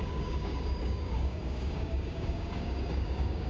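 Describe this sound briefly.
Kawasaki R188 subway train pulling out of the station: its propulsion whines in rising, stepped tones as it gets under way, over a heavy steady rumble of wheels on rail that grows louder as the cars pass.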